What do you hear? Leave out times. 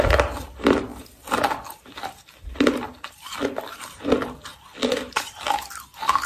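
Baked clay rolls being bitten and chewed.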